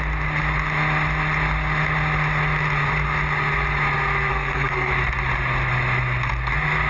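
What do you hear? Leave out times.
Motorcycle engine under way, heard from on board over a steady rush of wind. It holds a steady note with one step in pitch.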